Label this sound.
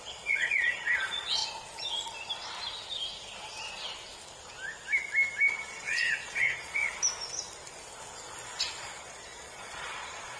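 bird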